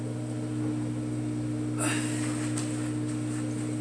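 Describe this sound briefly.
Steady low electrical hum.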